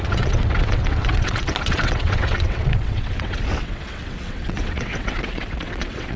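Wind buffeting a helmet or action-camera microphone during a fast mountain-bike descent, with the tyres and bike rattling and clattering over rough trail. The buffeting eases a little about halfway.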